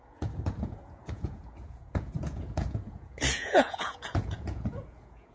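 Gloved punches thudding against a free-standing punching bag in a quick, irregular series of thumps, ending with a bare-foot kick. A brief cry about three and a half seconds in.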